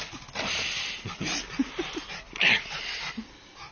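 Small Lhasa Apso–Shih Tzu cross dog vocalising in excited play: a few short, soft noises and then one loud yip about two-thirds of the way in. There is rustling in the first second.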